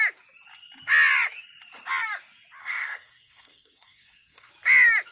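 House crows cawing: five loud, harsh caws, each about a third of a second long, spaced unevenly over a few seconds, with the last about four and a half seconds in.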